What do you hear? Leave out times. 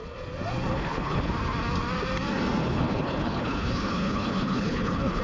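A motorcycle engine running under way, its pitch wavering and climbing.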